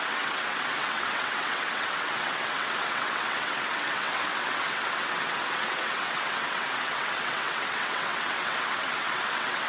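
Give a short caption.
Heavy rain falling steadily on a corrugated metal roof, an even, unbroken hiss.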